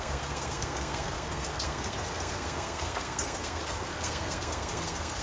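Steady rain with scattered drops ticking.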